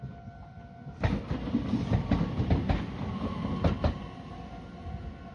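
Meitetsu electric train passing close at speed: from about a second in, its wheels rumble and clatter over the rail joints in a string of sharp clacks, then ease off near the end. A steady two-tone level-crossing warning bell rings under it.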